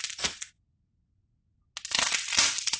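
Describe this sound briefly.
Crisp crackling and crunching of a hardened, painted clay figure being squeezed and pulled apart by hand, its brittle coating breaking over soft clay, in repeated bursts with short pauses.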